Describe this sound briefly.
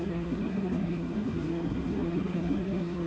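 Steady drone inside a car's cabin while the car sits stationary with its engine idling.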